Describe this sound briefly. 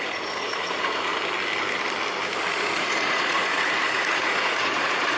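Model railway steam locomotive and coaches running along the track: a faint motor whir and wheel noise that grows louder as the train comes closer.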